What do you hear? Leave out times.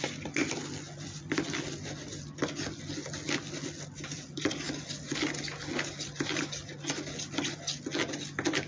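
Metal spoon scraping and tapping against the inside of a plastic cup while stirring carrot oil and powder to break up lumps: many small, irregular clicks and scrapes. A faint, steady low hum runs underneath.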